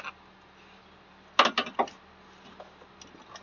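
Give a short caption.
Scattered metallic clinks and taps of tools and parts against the engine's pulleys, tensioner and brackets during alternator replacement work.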